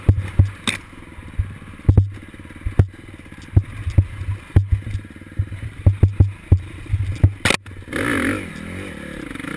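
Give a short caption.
Off-road motorcycle engine revving up and falling off again and again as it is ridden along a bumpy dirt trail, with frequent sharp knocks and rattles from the jolts.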